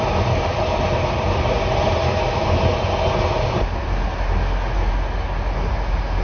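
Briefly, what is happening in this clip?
SU42 diesel locomotive's engine running steadily under power, heard close up from the coupled coach, mixed with rail noise.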